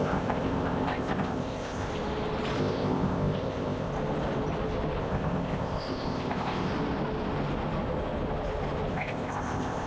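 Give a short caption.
Go-kart driving around an indoor track, heard from the driver's seat: a steady rolling rumble of wheels and drive with a faint whine that rises and falls with speed.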